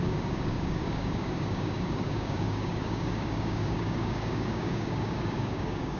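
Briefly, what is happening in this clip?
Steady engine and road noise heard from inside a car's cabin as it drives slowly.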